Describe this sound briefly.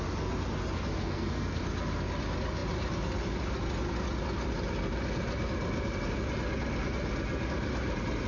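Jay Dickens racing V8 in a dirt late model race car, carbureted, idling steadily.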